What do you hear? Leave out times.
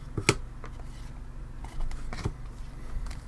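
Trading cards being handled and flipped, with a few light clicks.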